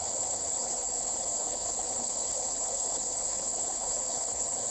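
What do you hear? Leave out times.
Radio cassette recorder's speaker giving out a loud, steady hiss with a low hum, without a break. With the open headphone jack bypassed, sound is reaching the speaker again.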